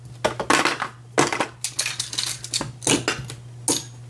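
Makeup containers and tools being handled: a string of irregular light clicks and taps, over a faint steady hum.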